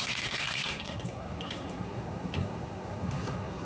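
Small bottle of alcohol ink shaken by hand: a rapid clicking rattle for about the first second, then a few faint separate clicks.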